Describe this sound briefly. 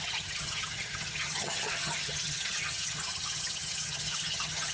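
Tap water running and splashing into a stainless steel bowl in a kitchen sink as raw pork is rinsed by hand.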